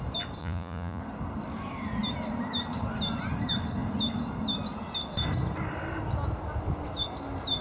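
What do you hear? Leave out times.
Great tit singing.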